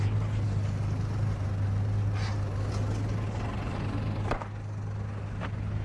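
A vehicle engine runs steadily as a low hum. A single sharp knock comes about four seconds in, and a fainter one about a second later.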